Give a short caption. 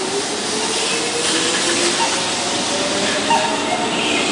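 Keihan 2600-series electric train pulling away from a platform: its motor whine climbs steadily in pitch as it gathers speed, over the hiss and rolling noise of the cars passing by.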